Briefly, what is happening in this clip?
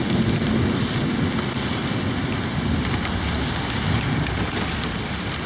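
Steady rain falling.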